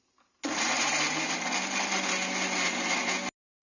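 Electric mixer grinder with a stainless-steel jar blending avocado and soaked cashew nuts into a thick paste. The motor starts about half a second in, its hum rising in pitch as it spins up, then runs steadily and cuts off suddenly near the end.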